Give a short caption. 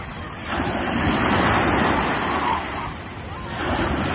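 Small waves breaking and washing up a sandy beach, the surf swelling and fading in three surges.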